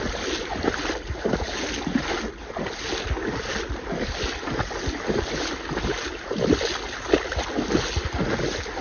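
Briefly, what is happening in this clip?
Wind buffeting the microphone over small waves lapping: a steady rush with a low rumble and frequent soft splashy pulses.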